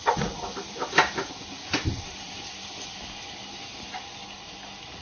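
A few sharp clicks and two dull knocks in the first two seconds, from handling at the gas hob and the pot, then only a faint steady hum.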